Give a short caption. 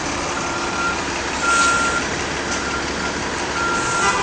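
A vehicle reversing alarm beeping at an even, unbroken pace, over the running of city buses. A few short, sharp noises from the buses stand out now and then.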